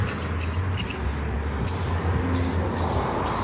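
Aerosol spray paint can spraying onto a metal lamp stand: a hiss in a run of short bursts with brief breaks between them.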